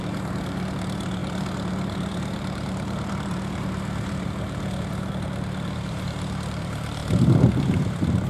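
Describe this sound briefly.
International B-275 tractor's four-cylinder diesel engine running steadily while ploughing.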